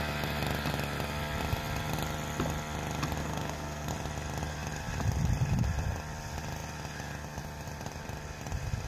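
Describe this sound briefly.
Small two-stroke engine of a Blade GP 767 backpack power sprayer running steadily.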